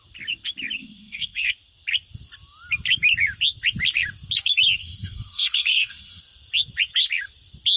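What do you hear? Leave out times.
Red-whiskered bulbul giving harsh, agitated 'ché' calls: short, sharp downward-sweeping notes in rapid clusters, one after another, over a steady high hiss.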